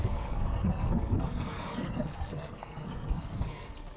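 Wind rumbling and buffeting over the microphone of a camera carried on a moving bicycle, with the ride's road rumble mixed in, easing off a little toward the end.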